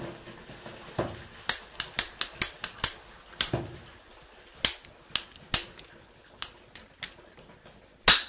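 Hand-held ratchet pipe cutter clicking as its handles are squeezed through a plastic water pipe: a string of separate sharp clicks, then a louder cluster of snaps near the end as the cut finishes.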